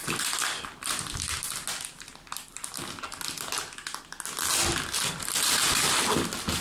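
Plastic packaging crinkling and rustling as it is opened and handled by hand. It gets louder and busier about halfway through.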